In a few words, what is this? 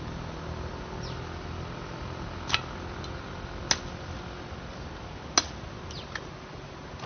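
branches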